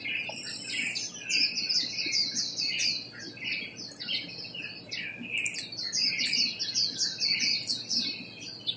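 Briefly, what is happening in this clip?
Many small birds chirping and trilling together in a dense, continuous chorus that swells and ebbs in waves, over a faint low background rumble.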